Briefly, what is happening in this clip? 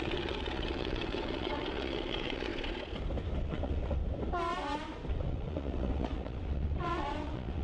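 Train horn.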